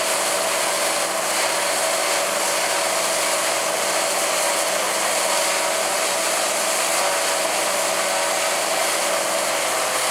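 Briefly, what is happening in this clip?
Rostselmash Vector 420 combine harvester running while harvesting wheat: a steady, even drone of engine and threshing machinery, with a few steady tones over a dense hiss of chaff and straw being thrown out.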